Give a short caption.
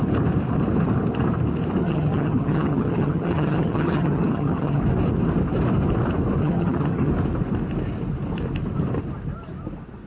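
BMW roadster driving over cobblestone streets: a dense, continuous rumble and rattle of the tyres and car on the stones.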